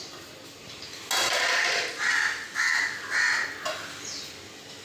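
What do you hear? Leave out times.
Crows cawing repeatedly in short runs of two to four caws. Three sharp metallic knocks, the loudest sounds, come as steel plates strike a steel cooking pot while chopped vegetables are tipped in.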